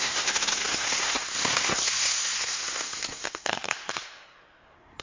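Air spinner firework going up with a loud hiss for about three and a half seconds, then bursting into a rapid crackle of many small pops that dies away; one more pop near the end.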